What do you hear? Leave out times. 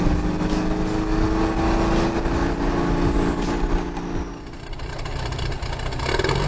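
Turbocharged air-cooled VW Beetle flat-four accelerating hard through the gears, the engine note climbing and dropping with each shift, with a turbo whistle that rises to a high, steady whine.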